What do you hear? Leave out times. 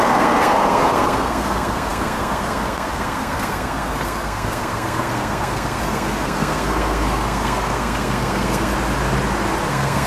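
A vehicle passing on the street.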